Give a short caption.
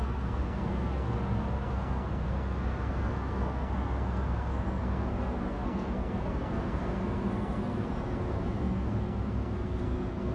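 Steady city street traffic noise: a continuous low rumble of vehicles.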